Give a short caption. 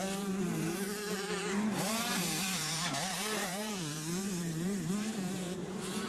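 Small 65cc two-stroke motocross bike engines revving up and down in quick waves as the throttle is worked over the track.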